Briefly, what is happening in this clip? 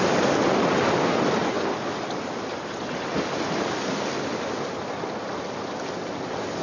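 Surf and wind washing over the microphone at an inlet.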